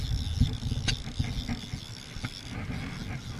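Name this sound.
fishing reel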